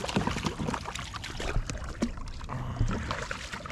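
Water splashing and sloshing as a small hooked shark thrashes at the surface beside a kayak, with scattered clicks and knocks from the rod and boat.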